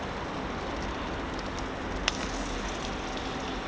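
Marinated chicken wings sizzling steadily as they are laid one by one into a preheated, lightly oiled Lodge cast-iron skillet, with one sharp tick a little over two seconds in.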